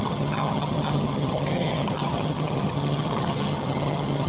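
Metal tongs and chopsticks clicking lightly and now and then against a metal pot and bowls as ramyeon noodles are lifted out, over a steady low hum.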